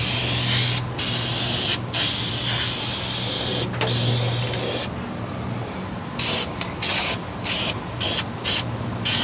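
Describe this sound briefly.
Aerosol spray paint can spraying a hissing jet.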